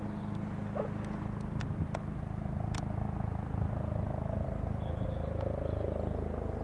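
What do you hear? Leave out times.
Red-and-white search-and-rescue helicopter flying over, with a steady low rotor beat and a turbine whine that grow gradually louder as it comes closer.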